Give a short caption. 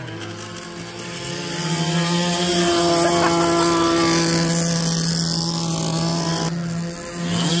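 Small two-stroke petrol engines of 1/5-scale RC trucks running at high, steady revs.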